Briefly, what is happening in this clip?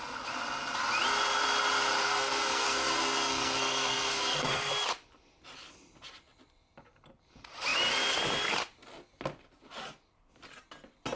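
Cordless drill with a 4 mm bit enlarging pre-drilled holes in a thin metal panel.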